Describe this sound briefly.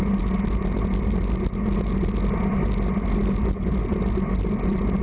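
Wind rushing over the microphone of a handlebar-mounted action camera on a road bike at racing speed: a loud, steady low rumble, with a couple of brief dips.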